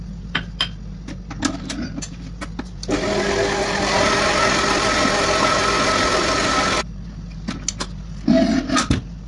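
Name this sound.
stand mixer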